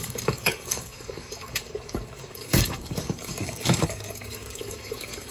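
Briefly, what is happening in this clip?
Water pouring into a basement, with scattered knocks and clunks of things being moved.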